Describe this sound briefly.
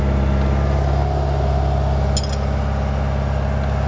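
A steady low mechanical drone, with a few light metallic clinks from a combination wrench turning a nut on a steel sway-bar bracket.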